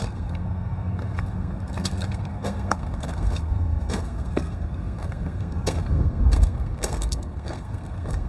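Footsteps crunching on gravel track ballast, an irregular step about once or twice a second, over the steady low rumble of idling diesel locomotives.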